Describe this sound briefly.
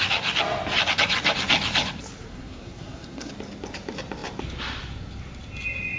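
A small stick scraping and rubbing epoxy glue over a wooden handle scale.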